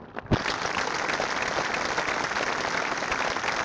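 Large crowd applauding, the clapping breaking out suddenly about half a second in and continuing loud and steady.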